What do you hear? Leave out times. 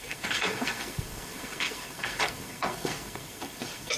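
A spanner clinking and tapping on the metal fittings of a Saviem air compressor mounted on a UTB 650 tractor engine: about a dozen light, irregular clicks, some in quick pairs.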